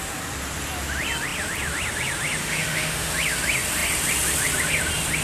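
High warbling whistle, rising and falling rapidly about four or five times a second for a few seconds, over a steady low rumble of road traffic.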